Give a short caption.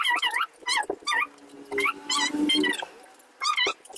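Marker squeaking on a whiteboard in a quick, irregular run of short strokes as words are written.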